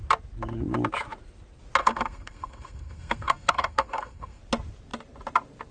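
Scattered clicks and taps of plastic on metal and plastic as .22 magazines are pressed into the storage slots inside the hollow ABS plastic buttstock of a Henry U.S. Survival AR-7 rifle.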